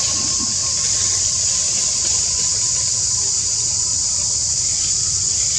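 Steady high-pitched drone of a cicada chorus in the forest, unchanging throughout, with a fainter thin whine lower in pitch that fades out near the end.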